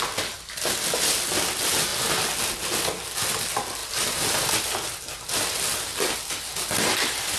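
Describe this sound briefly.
Packaging being handled and unwrapped: rustling, crinkling plastic and paper.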